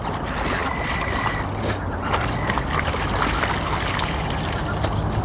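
An Airedale terrier and an Irish terrier splashing through shallow water as they wade out onto the bank, the splashing busiest around the middle, over a steady low rumble.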